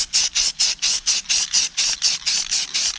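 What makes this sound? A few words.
spray can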